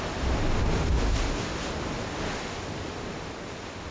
Las Puntas, Santa Cruz de Tenerife, España - Bufadero de Las Puntas
This recording was made in a place called Las Puntas, just in the entrance of the smallest hostel in the world. There we can find a “bufadero”. Is a hole in the volcanic ground throw which the wind, pushed by the waves of the ocean, blows.
Santa Cruz de Tenerife, Spain, 20 August 2012, 17:30